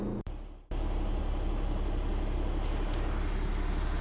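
Steady low drone of a Peterbilt 389 semi truck's diesel engine and road noise, heard from the cab. The sound cuts out briefly about half a second in, then resumes unchanged.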